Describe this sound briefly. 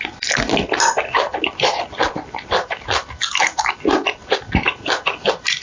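Close-miked eating: a woman chewing and biting soft rice-and-nurungji porridge and spicy green onion kimchi, with many quick, irregular wet smacks and clicks.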